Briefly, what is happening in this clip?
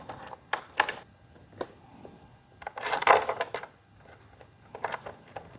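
Small metal hardware clicking and clinking as wire ring terminals are handled and fitted onto a battery's terminal posts.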